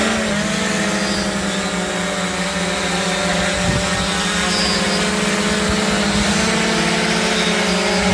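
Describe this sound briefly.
Electric motors and propellers of a quadplane VTOL model aircraft hovering in drone mode: a loud, steady buzz made of several tones that wobble in pitch as the motors change speed to hold it level.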